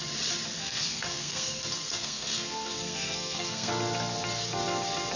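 Ground beef sizzling steadily in a hot frying pan while a silicone spatula stirs and scrapes it around.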